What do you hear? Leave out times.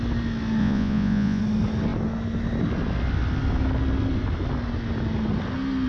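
Motorcycle engine running under way, its pitch rising and falling with the throttle.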